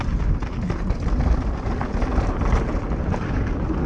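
Mountain bike descending a dirt trail: wind rumble on the mic, with the tyres rolling over the dirt and the bike rattling and clicking over bumps.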